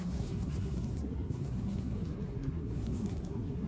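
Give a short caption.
Steady low rumble of a Boeing 777 cabin in flight, the engine and airflow noise. Light crinkles and clicks come now and then as a foil-covered meal tray is handled.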